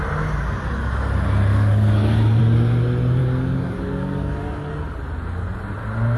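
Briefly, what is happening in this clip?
Classic Ford cars driving past one after another, each engine's pitch rising and falling as it accelerates by.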